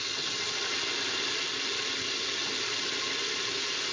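Cubed potatoes and cumin seeds sizzling in hot oil in a pressure-cooker pan, a steady frying hiss.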